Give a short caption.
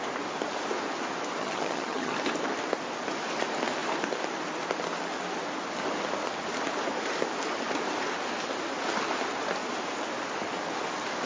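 Steady rain falling: an even hiss of rain with many small drop hits, at a constant level throughout.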